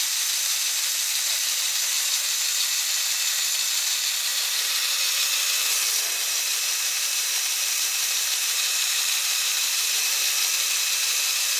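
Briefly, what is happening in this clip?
LEGO Technic Unimog's Power Functions M motor whirring steadily as it drives the motorized winch through its gears, paying out the winch string.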